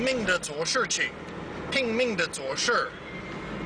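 A voice speaking, with tonal rises and falls typical of Mandarin, inside a moving car's cabin with steady road and engine noise underneath.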